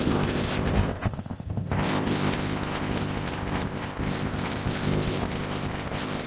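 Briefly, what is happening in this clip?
Strong wind buffeting the camera microphone over heavy surf breaking on the beach.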